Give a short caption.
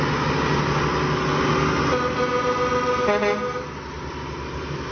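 Large parade vehicles, including a heavy diesel truck, rolling past with a steady engine rumble. Horns sound over it.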